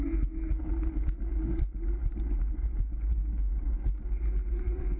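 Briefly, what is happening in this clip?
Steady rush and rumble of a road bicycle ridden fast on concrete, heavy wind buffeting on the bike-mounted camera's microphone over the hum of the tyres.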